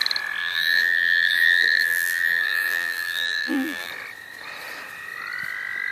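Spring frog chorus: a continuous high trill, with short rising trilled calls repeating above it about twice a second. A brief low sound comes about three seconds in.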